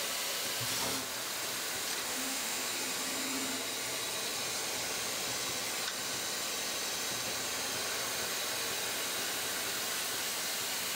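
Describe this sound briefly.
Nachi HW-5008 hard broaching machine running a broaching cycle: a steady hiss, with a few short low hums and knocks as the broach and work table move.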